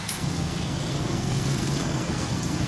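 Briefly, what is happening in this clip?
Busy city-street traffic: motorcycles and cars running past, with passers-by talking.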